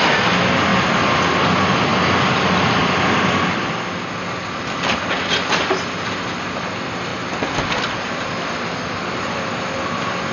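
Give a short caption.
Cat 324E hydraulic excavator running on a demolition site, its sorting grab working through broken masonry.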